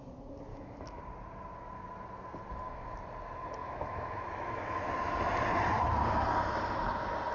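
A vehicle passing by: a steady whine with a rush of noise that swells to a peak about five and a half seconds in and then eases off.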